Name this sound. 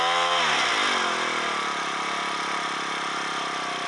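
small engine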